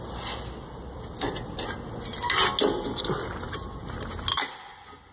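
Light metallic clinks and rattles of a brake caliper and pad being handled, then one sharp click about four seconds in as the new brake pad snaps into place in the caliper.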